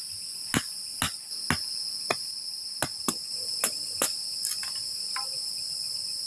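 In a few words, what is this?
machete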